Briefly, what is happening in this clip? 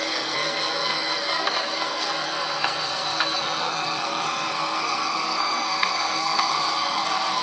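HO scale SD40 model diesel locomotive running along the track: a steady mechanical hum and hiss that grows slightly louder as it comes closer, with a few faint clicks.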